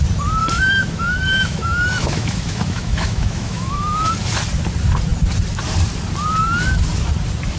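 Baby macaque crying: about five short, high, whistle-like coos, each gliding upward in pitch, some coming in quick pairs, over soft low rustling.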